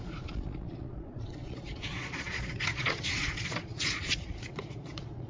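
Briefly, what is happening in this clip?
Paper and plastic notebook refills being handled over an open leather notebook cover: faint rustling.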